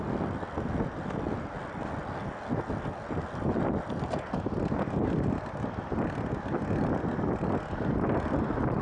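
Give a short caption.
Road traffic heard from a bicycle.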